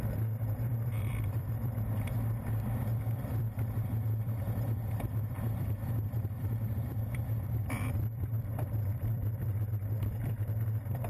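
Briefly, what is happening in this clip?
Steady, loud low rumble of wind and road vibration picked up by a handlebar-mounted GoPro Hero 2 as the bicycle rides over wet pavement.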